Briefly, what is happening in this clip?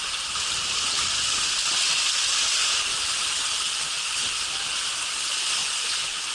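Water rushing down an open water-slide flume in a steady hiss.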